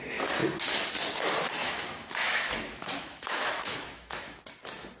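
Footsteps going down wooden stairs, a tap or scuff with each step, about two a second.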